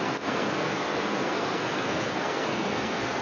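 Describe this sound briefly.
Mountain stream rushing over rocks in a gorge.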